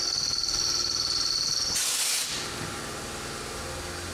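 CNC vertical mill machining steel under flood coolant: a steady high-pitched whine with a fast pulse for about two seconds, then a brief loud hiss, then a quieter steady running sound with a low hum.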